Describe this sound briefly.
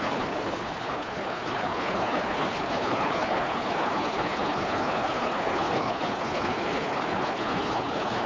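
Steady rush of muddy floodwater, the creek running high in flash flood over rock ledges and shallow rapids.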